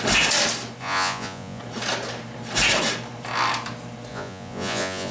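Triumph 750 parallel-twin engine kicked over by the kick-starter with both spark plugs out and the throttle wide open, not firing: a run of rushing, whooshing strokes, the heaviest about every two and a half seconds with a low thump. It is being cranked for a compression test on the left cylinder, which reads only about 60 psi, far below the 130 to 140 this motor should make.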